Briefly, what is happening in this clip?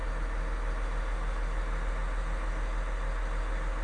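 Engine of a crane service truck running steadily at idle.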